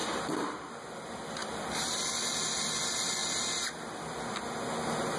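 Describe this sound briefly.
Hand-tool work on an engine's ignition coil.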